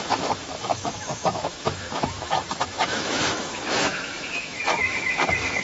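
Birds calling at dusk, mixed with short scraping dabs of a palette knife on canvas. About three-quarters of the way in, a high, steady trill starts and keeps going.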